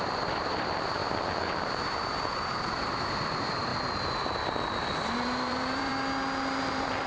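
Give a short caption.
Bixler RC plane's electric motor and propeller heard from the onboard camera: a steady high whine over rushing wind noise.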